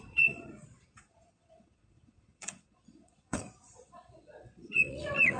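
Greater green leafbird (cucak ijo) calling: three short, sharp high chirps in quick succession at the start, then a quick cluster of chirps with a swooping note about four and a half seconds in. A single sharp click comes a little before that.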